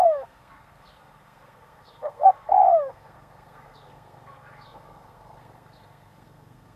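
Spotted dove cooing: two calls about three seconds apart, each two short notes followed by a longer coo that falls in pitch at its end.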